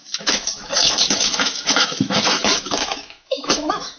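Large cardboard box being pulled open by hand: a run of irregular scrapes and crackles of cardboard and packing tape, pausing briefly before a few more near the end.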